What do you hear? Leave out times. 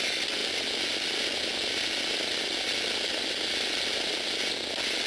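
Lego Technic plastic gearbox running under motor drive, with its gears giving a steady whirring rattle.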